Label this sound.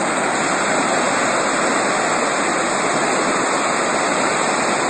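river rapids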